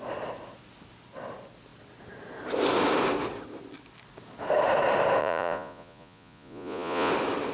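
A woman breathing hard and audibly under exertion during a floor core exercise: three deep breaths about two seconds apart, the middle one loudest, with fainter breaths before them.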